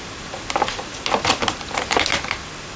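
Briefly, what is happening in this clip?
Light crackling and crinkling of crisp packet packaging being handled, in scattered clicks.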